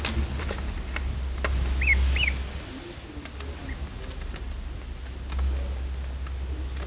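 Cayuga ducklings giving two short, soft peeps close together about two seconds in, with scattered light taps and rustling as they move about on towels, over a steady low hum.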